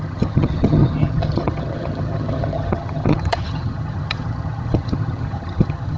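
A dozen or so irregular short knocks and clicks over a steady low hum. The loudest knocks come just under a second in and about three seconds in.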